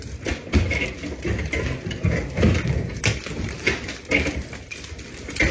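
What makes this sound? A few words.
ice axe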